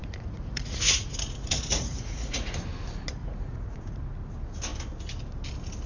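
Light handling sounds of a tape measure and pencil on a plasterboard sheet: scattered small clicks and taps, and short scratchy pencil strokes, the loudest about half a second in.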